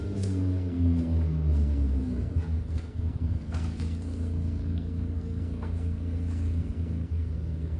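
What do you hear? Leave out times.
An engine running.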